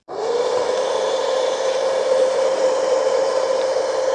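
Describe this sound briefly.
Battery-powered 64-hole rocket bubble gun switched on by its trigger, its electric fan motor whirring.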